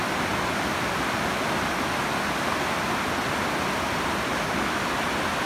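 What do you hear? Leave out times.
Fast-flowing river rapids over rocks: a steady, even rush of water.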